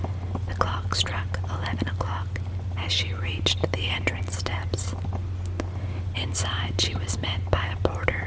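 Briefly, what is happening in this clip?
A voice whispering steadily in short phrases, with scattered soft clicks, over a steady low hum.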